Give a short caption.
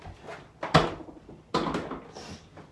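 Handling noise: a few knocks and scuffs as a plastic upright vacuum is put down.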